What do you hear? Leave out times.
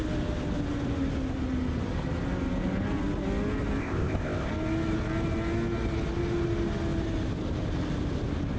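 Snowmobile engine running at trail speed under a steady rush of noise.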